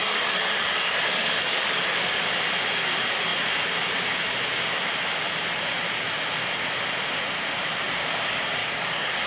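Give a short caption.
Turbofan engines of a twin-engine business jet running at taxi power.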